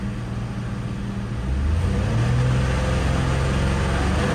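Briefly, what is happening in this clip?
2012 Lincoln MKZ's 3.5-litre V6 engine running at idle.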